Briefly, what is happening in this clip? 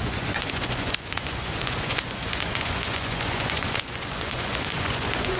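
Campfire crackling under a pot of simmering noodles.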